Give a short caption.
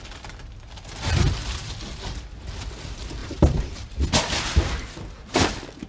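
Handling noises as a plastic shopping bag and a backpack are set down on a sofa: a series of short rustles and soft knocks, with a few footsteps.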